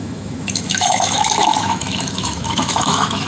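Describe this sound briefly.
Thick dates milkshake poured from a mixer jar into a glass.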